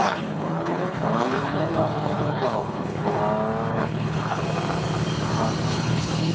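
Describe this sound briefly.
Competition cars' engines at a tarmac rallysprint.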